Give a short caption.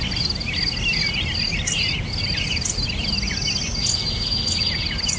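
Crickets singing a steady, unbroken high trill, with many short bird chirps and twitters over it and a low steady background rumble.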